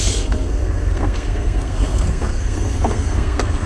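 Footsteps crunching on a gravel logging road, over a steady low rumble.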